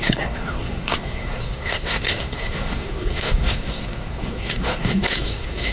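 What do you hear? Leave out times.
Fish scales being scraped off a whole fish against the edge of an upright boti blade.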